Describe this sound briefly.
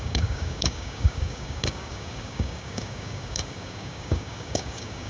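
A soccer ball being juggled with bare feet and knees.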